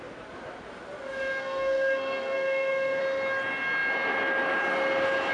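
Long, steady blasting warning horn, one pitch with overtones, starting about a second in and sounding for several seconds with a short dip near the middle, over street traffic noise: the construction site's warning signal before a controlled dynamite blast.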